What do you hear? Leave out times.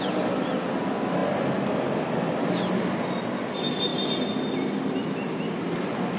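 Rose-ringed parakeets giving short, shrill screeches a few times.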